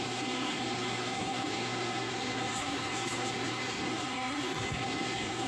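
Steady mechanical hum with a constant high whine from a running machine, with a couple of light knocks about four and a half seconds in.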